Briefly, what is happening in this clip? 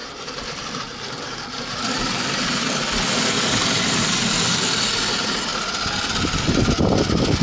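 Small electric gear motors of a radio-controlled Tonka Cranemaster model excavator whirring as it works.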